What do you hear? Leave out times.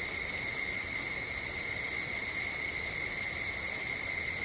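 Steady night insect chorus: a continuous high trill with overtones that does not change.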